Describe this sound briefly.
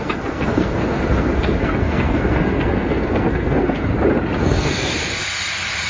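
Hudswell Clarke 0-6-0ST saddle-tank steam locomotive working a coal train.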